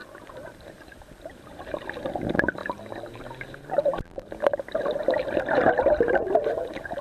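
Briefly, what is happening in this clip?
Muffled gurgling and sloshing of sea water around a camera held underwater, rising and falling in irregular surges.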